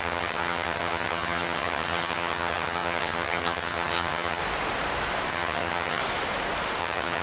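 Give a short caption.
Steady rushing of moving river water, with a few faint clicks.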